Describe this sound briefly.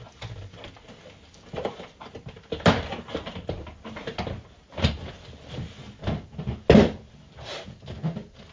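Plastic clips of a BMW F30 front door trim panel clicking and knocking into place as the panel is pressed and struck by hand onto the door.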